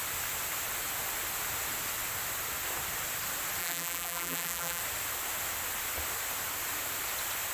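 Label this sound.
ambient noise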